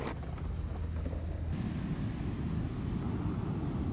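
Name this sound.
wind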